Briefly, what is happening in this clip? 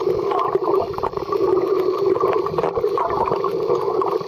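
Muffled underwater sound from a submerged camera.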